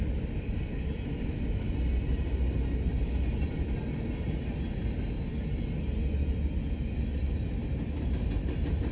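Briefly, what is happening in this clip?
Freight train's open-top cars rolling past, a steady rumble of steel wheels on the rails.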